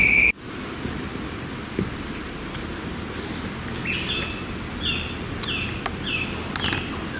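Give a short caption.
Insects calling.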